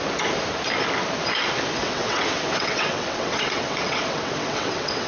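Tapered locking nut of a Demag P hoist motor brake being turned by hand on the threaded shaft: faint, irregular metallic clicks and scrapes.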